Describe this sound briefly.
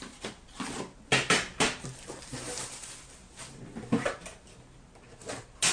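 Hands opening a hockey card box: a cardboard outer box handled and a metal tin set down and its lid lifted off. Irregular sharp clicks, knocks and scrapes with short rustles of cardboard.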